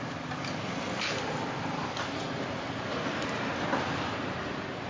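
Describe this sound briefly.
Steady vehicle noise.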